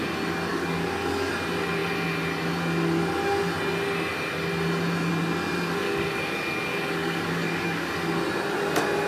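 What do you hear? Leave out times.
Workhorse upright vacuum cleaner running over thick medium-pile carpet, its hum shifting as it is pushed and pulled in strokes.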